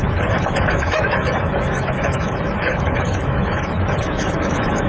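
A low, steady mechanical rumble with a few scattered clicks and rattles over it.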